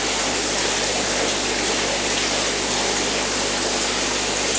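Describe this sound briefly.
Aquarium filtration running: a steady, even rush of moving water with a faint pump hum beneath it, unchanging throughout.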